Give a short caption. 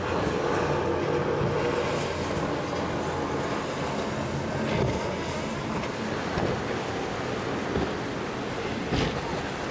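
Wind buffeting the microphone over surf and boat wake.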